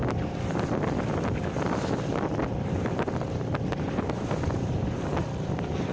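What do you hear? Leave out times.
Wind buffeting the microphone over water rushing and splashing along the hull of a small sailboat sailing against the wind, with frequent short splashes of spray off the bow.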